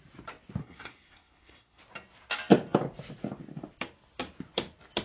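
A hammer striking a bolt used as a drift against a motorcycle's rear axle, driving the axle back through the wheel hub. About a dozen sharp metal-on-metal strikes at uneven intervals, some in quick pairs.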